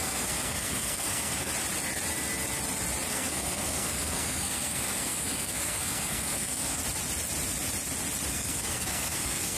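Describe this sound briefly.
Heavy rain pouring steadily onto open ground, a dense, even hiss.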